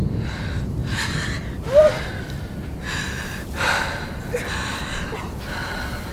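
A woman breathing hard in ragged gasps, about one breath a second, with a short voiced gasp about one and a half seconds in that is the loudest sound.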